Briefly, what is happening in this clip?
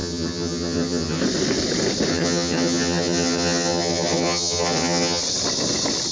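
A red plastic child's wagon rattling and bumping over grass and dirt as a dog pulls it, with footsteps through the grass.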